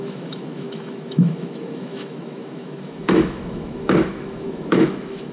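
Hammer striking wooden deck framing: three sharp blows a little under a second apart, after a single duller thump.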